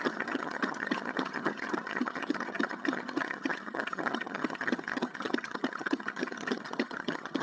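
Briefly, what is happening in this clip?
Audience applause on an old band-festival recording played back through a Sony boombox's speakers: thin and crackly.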